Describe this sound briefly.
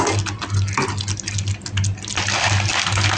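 Wooden spatula stirring thick, bubbling oats kesari in a pan: faint wet stirring and sizzling.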